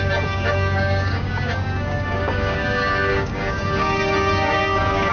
Pont des Arts, Paris, France - Accordion
Two persons are playing accordion on the Paris bridge called pont des Arts.